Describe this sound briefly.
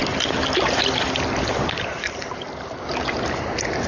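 Water sloshing and lapping against a kayak's hull.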